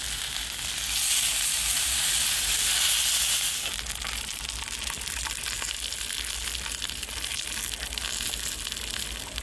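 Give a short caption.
Lobster frying in a steel pan over a campfire.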